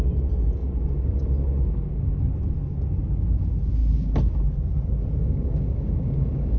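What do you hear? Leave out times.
Car driving slowly, heard from inside the cabin: a steady low rumble of engine and tyres.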